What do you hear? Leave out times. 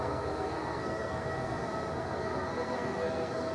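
Bogie coal hopper wagons of a freight train rolling past, a steady rumble and rattle of wheels on rail. Thin, faint whining tones from the wheels run over it.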